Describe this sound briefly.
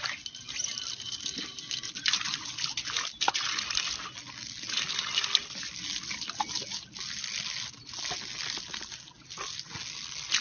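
Water splashing and dribbling in uneven spells with small clicks as a German Shepherd plays in a bowl of water and the wet mud beside it.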